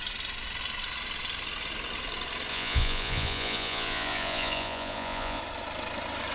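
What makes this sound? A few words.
tractor engine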